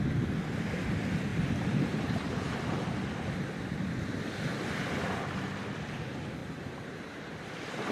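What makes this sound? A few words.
ocean waves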